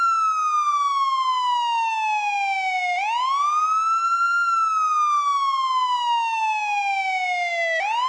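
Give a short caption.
Police siren on its wail tone: the pitch sweeps up quickly.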